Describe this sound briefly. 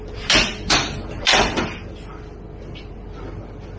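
Sparring sticks clacking together and striking the fighters' padding in an eskrima single-stick bout.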